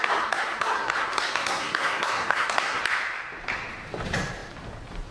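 Audience applauding, dying away about three and a half seconds in, followed by a few low thumps.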